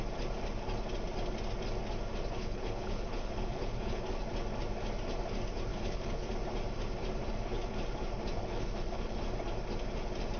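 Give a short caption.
Heavy diesel engine of a crawler bulldozer idling steadily, with no change in speed.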